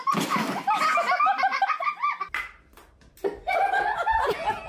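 People laughing in quick repeated bursts, then after a short pause a second stretch of laughter.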